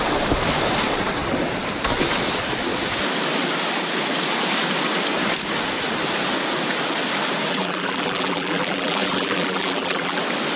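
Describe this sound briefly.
Whitewater rapids rushing and churning right around a kayak.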